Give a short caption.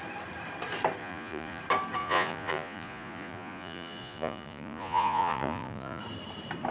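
A metal saucepan, spoon and tea strainer clinking and knocking as tea is made.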